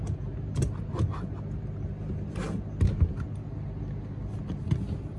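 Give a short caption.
Scattered knocks and clicks of a motor controller's casing and metal mounting brackets being handled and pressed into place, over a steady low hum.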